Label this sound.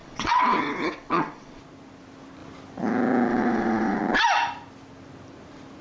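dog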